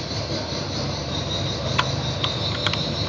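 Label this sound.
keyboard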